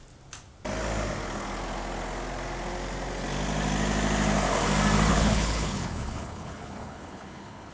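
A car passing on the street: engine and tyre noise swell to a peak about four and a half seconds in, then fade away.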